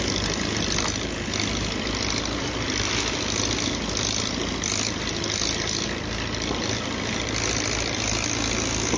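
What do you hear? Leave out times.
Belarus 825 tractor's diesel engine running steadily under load as it pulls a disc plough through ploughed soil.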